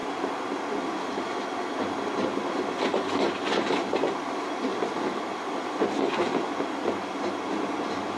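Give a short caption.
A Skyrail rope-driven suspended transit car running along its elevated track, heard from the car.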